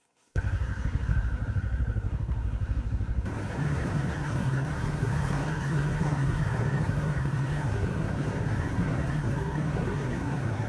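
After about a second of near silence, a loud engine starts with a rapid, even pulse. About three seconds in it gives way to a snowmobile engine running steadily while riding along a packed snow trail.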